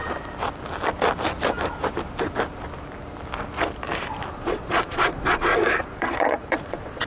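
Knife sawing back and forth through a crusty Asiago bagel sandwich on a wooden cutting board: a run of short rasping, crunching strokes, with a few louder strokes a little before the end.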